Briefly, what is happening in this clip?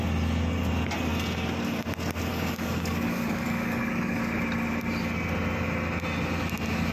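Tata Hitachi excavator's diesel engine running steadily as the boom and arm dig, heard from the operator's cab.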